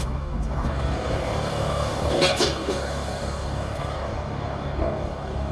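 Engine idling steadily, with two short metallic clatters, one right at the start and one about two seconds in.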